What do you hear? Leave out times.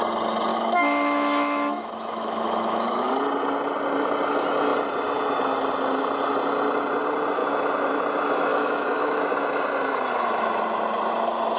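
Engine sound of a radio-controlled Liebherr LRT 1100-2.1 crane model running steadily.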